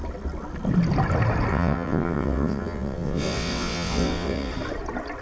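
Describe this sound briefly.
Scuba diver breathing through a regulator underwater.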